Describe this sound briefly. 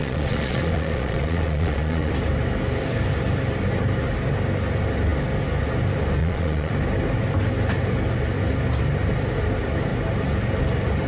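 Gas stove burner running steadily with a low rumble under a pan of water coming up to heat.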